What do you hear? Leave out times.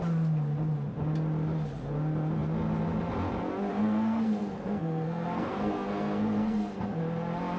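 Opel Calibra Turbo's turbocharged four-cylinder racing engine, heard from inside the cabin, running hard at high revs through a hillclimb run. Its pitch holds mostly steady, with several quick dips and recoveries as the driver lifts and changes gear for corners.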